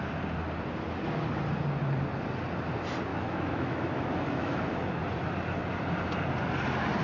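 Steady outdoor city background noise with a low vehicle rumble underneath, holding level throughout.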